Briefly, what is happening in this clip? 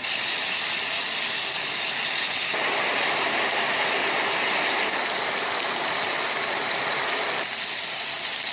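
Sugar syrup heating in an aluminium pot over a gas burner.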